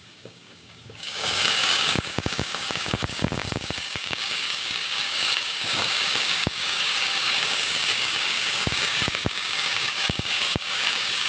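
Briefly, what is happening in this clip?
Stainless steel wok.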